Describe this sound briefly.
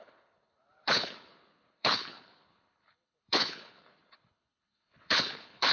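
Handgun fired with a muzzle brake: about two dozen sharp shots, mostly in pairs and short strings.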